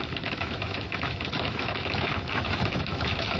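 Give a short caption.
Automatic car wash heard from inside the car: water spray and spinning cloth brushes beating against the windshield and body in a dense run of patters and slaps.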